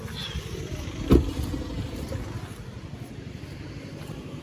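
Steady low rumble of road traffic, with one loud clunk about a second in.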